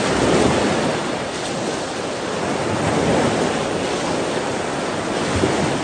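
Steady rushing background noise like wind or distant surf, with one sharp click about a quarter of half a second in. Near the end a low, held, horn-like tone with overtones begins.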